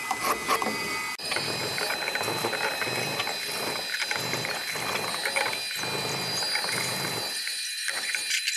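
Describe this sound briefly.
Sanding a wooden board.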